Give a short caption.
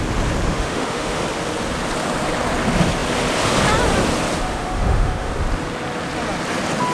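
Sea waves breaking and washing over a rocky, pebbly shore as a steady surf noise.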